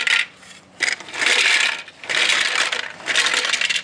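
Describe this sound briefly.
Plastic toy bricks tumbling and clattering inside the plastic drum of a Bruder toy cement mixer as the drum is turned by its hand crank.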